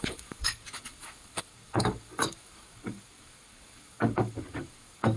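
Glass tumblers of water being set down one after another on a table: several short, separate knocks.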